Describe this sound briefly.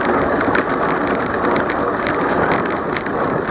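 Steady hiss of bicycle tyres rolling on rain-soaked pavement, mixed with wind noise on the microphone.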